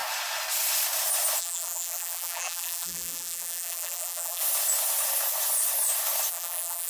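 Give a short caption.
Oxy-fuel cutting torch cutting through plate: a steady hiss of the gas jet, with light crackling from the sparks and molten slag blowing out of the cut.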